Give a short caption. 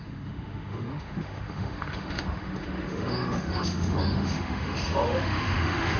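People talking, opening with a short hummed 'mmh'. Underneath runs a steady low hum, and a bird chirps in small groups of quick high notes several times.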